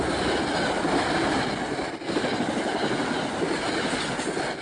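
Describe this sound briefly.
NJ Transit PL42AC diesel-electric locomotive and its commuter coaches passing close at speed.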